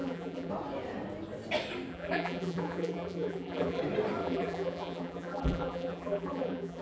Royal Academy of Arts, Burlington House, Piccadilly, Mayfair, London, UK - Royal Academy of Arts Members cafe.
Royal Academy of Arts Members cafe. Recorded on a Zoom H2n.